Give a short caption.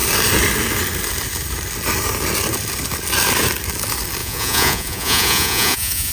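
Hamburger patty sizzling on a grill grate over a campfire, with the fire crackling and occasional sharp clicks and knocks.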